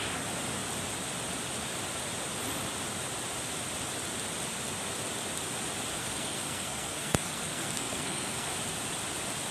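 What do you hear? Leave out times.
Steady rain falling, an even continuous hiss.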